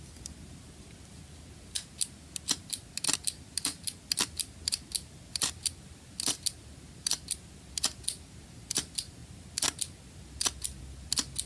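The thumb lever of a vintage Ronson Standard petrol lighter being pressed and released again and again, giving sharp metallic clicks, often two close together, a couple a second, starting about one and a half seconds in: the reassembled lighter's mechanism being worked.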